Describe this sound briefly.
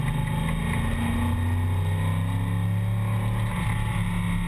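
Backdraft TD roadster's engine at racing speed, heard from the open cockpit; its note rises and falls several times as the car accelerates and slows for corners.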